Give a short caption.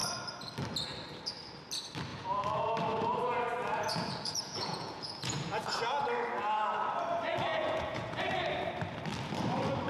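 Indoor basketball game sounds: a basketball bouncing on the hardwood court in repeated sharp knocks, with short high-pitched sneaker squeaks and players' voices calling out.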